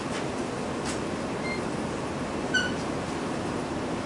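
Dry-erase marker writing on a whiteboard, with faint stroke sounds and one short, high squeak near the end, over steady room hiss.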